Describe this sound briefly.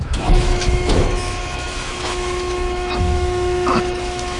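Plastic bags, film wrap and cardboard rustling and knocking as gloved hands dig through a dumpster's contents.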